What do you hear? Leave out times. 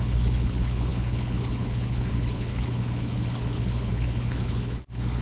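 A steady low hum with an even hiss over it, broken by three brief dropouts where clips are joined.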